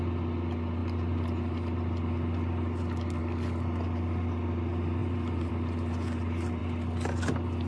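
A steady low hum made of a few fixed low tones, with a few faint clicks about six and a half seconds in.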